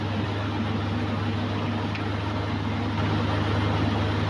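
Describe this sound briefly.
A heavy snow-clearing vehicle's engine running steadily with a deep hum, together with the rush of snow being thrown, heard from inside its cab.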